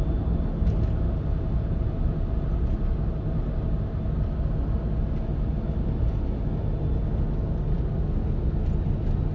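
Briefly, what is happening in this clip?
Car driving along a motorway: a steady low rumble of tyres on the road surface with engine hum.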